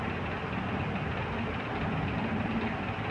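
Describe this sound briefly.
Steady low background rumble with a faint hum, with no distinct events.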